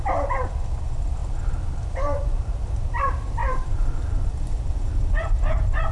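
A pack of beagles baying while running a rabbit's track: a few cries at the start, scattered single cries through the middle, and a quicker run of cries near the end. A steady low rumble runs underneath.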